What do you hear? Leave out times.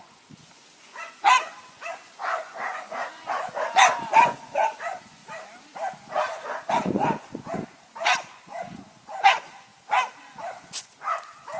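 A dog barking repeatedly in quick runs of barks, with short pauses between the runs.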